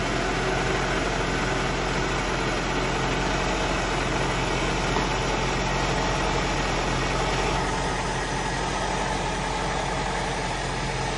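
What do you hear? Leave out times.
A 1993 Saab 900 Turbo's turbocharged four-cylinder engine idling steadily, heard from beneath the car.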